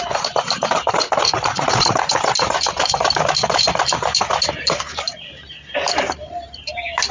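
Wire whisk beating thick cake batter in a stainless steel bowl, the wires clicking against the bowl in a fast steady rhythm. The clicking stops for about three seconds midway and starts again near the end.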